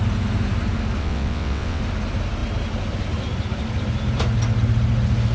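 2018 Chevy Silverado Z71 idling through a 3-inch dual exhaust with a Flowmaster Super 10 muffler, the factory catalytic converters kept. It gives a steady low hum that swells slightly about four seconds in.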